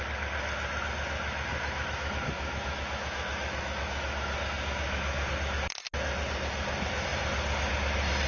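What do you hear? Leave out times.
Diesel-electric locomotive R154's engine running under power as it pulls a freight train away, with a steady low hum that grows louder as the locomotive comes closer.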